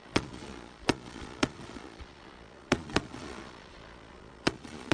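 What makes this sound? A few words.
fireworks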